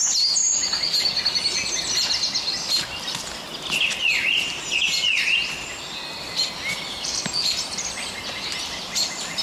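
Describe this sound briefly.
Several songbirds singing and chirping in short phrases, over footsteps on dry leaves along the trail.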